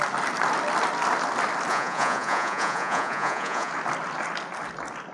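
Audience applauding, a dense patter of many hands clapping that starts abruptly and dies away near the end.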